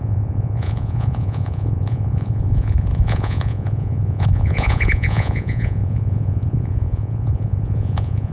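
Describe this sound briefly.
Gray squirrel eating seeds and peanuts on a feeder tray: scattered small clicks and cracks, over a steady low hum.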